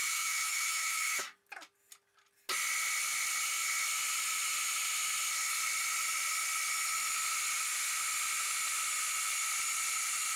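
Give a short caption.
Milling machine running with a drill chuck in its spindle, drilling holes in a steel part: a loud, steady hiss with a high whine.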